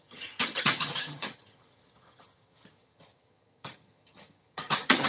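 Knocks, clatter and rustling of a 720 W folding aluminium-bar LED grow light being lifted and moved. The clatter comes in clusters in the first second and a half and again near the end, with a single sharp knock a little before four seconds.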